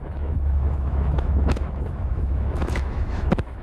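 Horse trotting on a sand arena: a few sharp knocks over a steady low rumble, which fades shortly before the end.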